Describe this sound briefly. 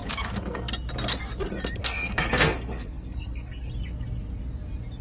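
Plastic parts of a small DIY toy tractor clicking and rattling in quick irregular runs as its wheels are handled and pushed, over a steady low hum.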